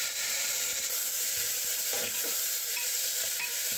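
Sprouted peas and tomato sizzling steadily in hot oil and fried ginger-garlic paste in a pressure cooker. A spatula stirring them scrapes against the pot a few times in the second half.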